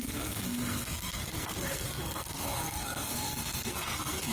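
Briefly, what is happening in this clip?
Beef sizzling steadily on a tabletop barbecue grill, with scattered clicks of metal tongs as the pieces are turned.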